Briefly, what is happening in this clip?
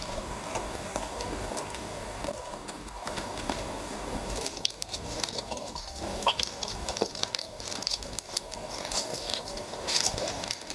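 Close-miked biting and chewing of a chocolate bar.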